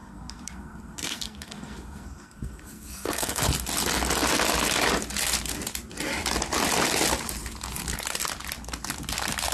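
Crinkly snack packaging being handled and rummaged out of the box: a few light clicks and taps at first, then from about three seconds in, continuous loud crinkling and rustling.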